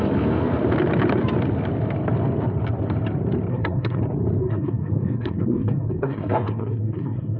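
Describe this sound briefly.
A vehicle's running sound.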